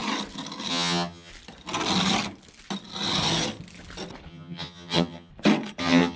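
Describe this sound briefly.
Barnacles being scraped off a fishing boat's hull by hand: irregular runs of rough, rasping scraping strokes, with short pauses between them.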